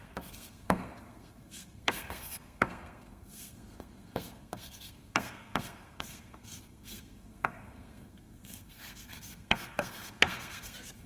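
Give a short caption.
Chalk on a blackboard: faint, irregular taps and short scratching strokes as lines and letters are drawn.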